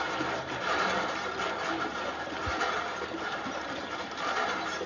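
Hand-lever water pump being worked: the steel handle and pump mechanism creak and clank in a regular rhythm, with a short high squeak at each stroke about every two seconds.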